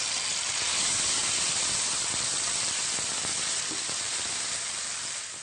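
Ground chili, garlic and shallot paste sizzling in hot oil in a nonstick wok as it is stirred with a silicone spatula, the spice paste being sautéed. The sizzle swells about half a second in and dies down near the end.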